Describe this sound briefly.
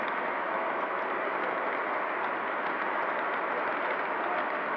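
O scale model tank train running on three-rail track, heard from a camera riding on one of its cars: a steady rolling rumble from the wheels and track, with faint irregular clicks.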